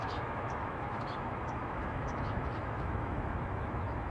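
Boeing 777-200ER's twin jet engines at takeoff power, a steady roar with a deep rumble underneath as the airliner rolls down the runway away from the listener.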